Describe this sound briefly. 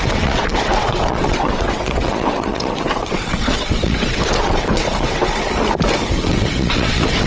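A hardtail mountain bike rattling and clattering down a rough, muddy trail, with constant knocks from hitting bumps. Wind buffets the microphone.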